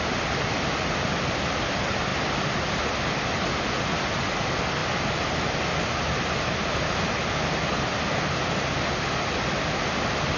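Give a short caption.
Floodwater of a small stream swollen by a cloudburst, rushing and tumbling over a low drop in white water: a steady, unbroken rush.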